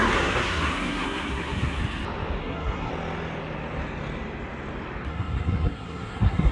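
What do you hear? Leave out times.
Road traffic.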